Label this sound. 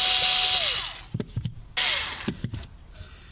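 power drill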